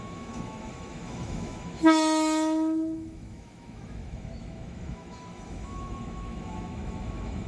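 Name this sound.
electric train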